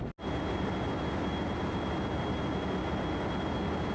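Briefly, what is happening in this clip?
V/Line diesel-electric locomotives at a station platform, engine running steadily.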